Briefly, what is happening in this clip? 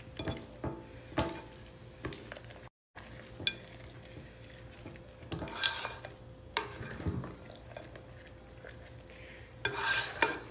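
A spoon scraping and tapping against a glass mixing bowl while folding thick banana bread batter, with several sharp clinks scattered through.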